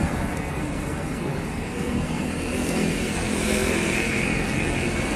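Steady city road traffic noise, with engines and tyres of passing cars, swelling a little as a vehicle passes about three and a half seconds in.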